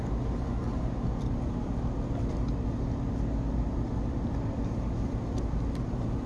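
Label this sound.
rooster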